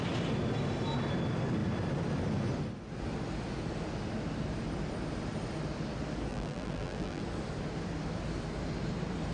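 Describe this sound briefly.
Boeing 777-200ER jet engines at takeoff thrust: a loud, steady roar through the takeoff roll and climb-out.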